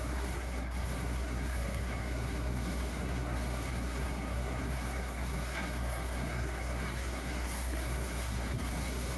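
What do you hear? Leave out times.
Towable portable air compressor's engine running steadily, a low even drone, while it supplies air to a paint-spray line.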